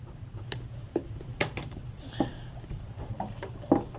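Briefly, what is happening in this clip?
A few light snips of small scissors trimming the film.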